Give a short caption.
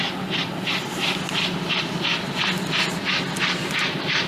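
Steam locomotive approaching under power, its exhaust beats a steady, even chuffing that grows louder as it nears, over a low rumble from the train.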